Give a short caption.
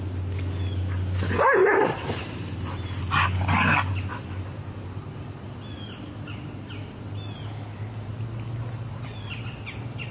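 A dog barking in play while wrestling with another dog.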